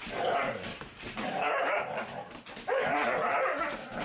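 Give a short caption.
A dog vocalizing in a run of about five calls, the last one the longest.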